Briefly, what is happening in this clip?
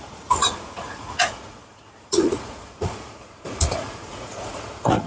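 Kitchen handling sounds: a string of sharp clicks and knocks from seasoning containers and a spoon being picked up, opened and set down on the counter while the stir-fry is seasoned.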